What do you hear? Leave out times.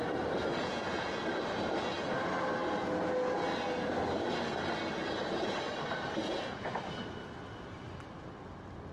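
NS InterCity electric train passing over a level crossing.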